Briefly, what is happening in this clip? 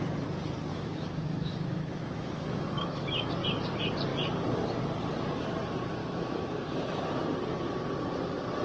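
Motorcycle engine running at riding speed, with road traffic noise around it.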